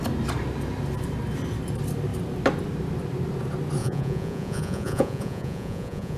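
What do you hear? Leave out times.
Large tailor's scissors cutting cotton fabric along a curved neckline: the blades rasp through the cloth.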